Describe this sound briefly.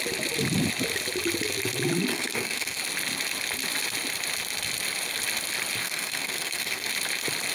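Underwater ambience over a coral reef, heard through a submerged camera: a steady hiss with fine crackling.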